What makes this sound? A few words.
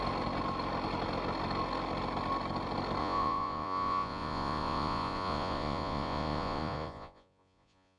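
motorized bicycle engine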